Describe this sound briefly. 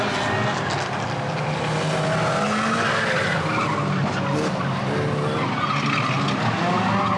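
A pack of banger racing cars and vans running together on the track, several engines revving up and down over one another, with tyres skidding.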